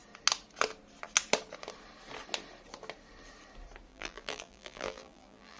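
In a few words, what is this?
plastic film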